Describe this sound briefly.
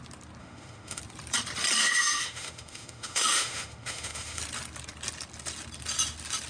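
Metal greenhouse-frame poles clinking and clanking against each other as they are handled.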